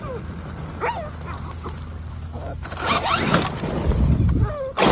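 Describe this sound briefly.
Traxxas Sledge RC truck's brushless electric drivetrain whirring in irregular bursts as it is driven forward and in reverse while lying upside down, wheels spinning free. A dog barks now and then.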